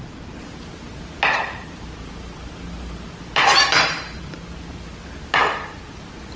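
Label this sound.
knife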